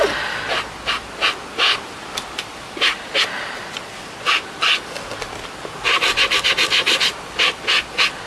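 Foam pad of a handled craft blending tool dabbing and rubbing colour onto a painted bird house and onto an ink pad: soft scratchy strokes, scattered at first, then a quick run of about seven strokes a second about two-thirds of the way in.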